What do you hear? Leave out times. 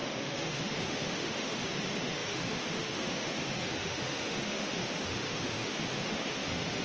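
Waterfall pouring over rock ledges: a steady, even rush of falling water.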